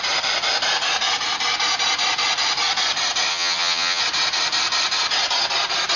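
Spirit box (sweeping radio scanner) running through the bands: a steady hiss of white-noise static chopped into rapid, evenly spaced clicks many times a second as it steps from frequency to frequency.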